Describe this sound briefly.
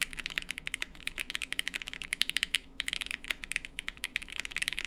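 Fast, continuous typing on a Bubble75 prototype mechanical keyboard with Pinoko switches and EVA foam dampening: a dense stream of keystroke clacks.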